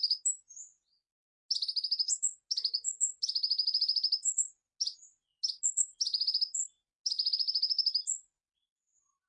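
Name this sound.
sunbird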